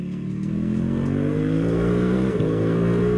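BMW M1000R's inline-four engine pulling hard under acceleration, its pitch climbing steadily, with two brief breaks, about two seconds in and near the end, as it shifts up a gear.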